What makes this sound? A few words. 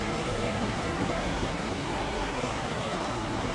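ocean waves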